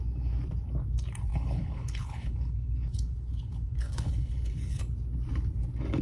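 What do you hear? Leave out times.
Biting and chewing mouthfuls of powdery freezer frost (humidifier freezer frost) from a metal spoon: irregular crisp crunches.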